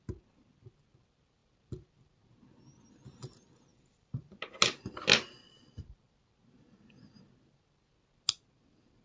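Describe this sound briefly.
Lock-picking tools working inside a Robur 2391 safe deposit box lock.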